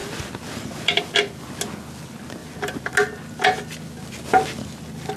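Metallic clicks of a ratchet and 9/16 socket loosening the oil-pan drain plug on a Kubota B2601 tractor: a handful of separate sharp, ringing clicks, then a quick run of clicks near the end.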